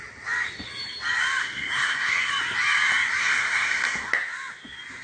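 A flock of crows cawing together in the mangroves, many overlapping calls that swell to their loudest in the middle. Two sharp clicks come about two-thirds of the way through.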